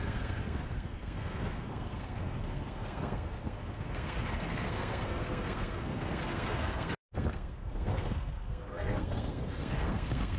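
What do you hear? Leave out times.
Strong wind buffeting the microphone in a loud, continuous rumble, with sea surf beneath.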